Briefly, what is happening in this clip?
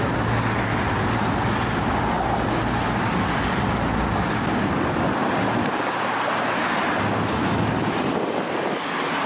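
Steady road traffic noise.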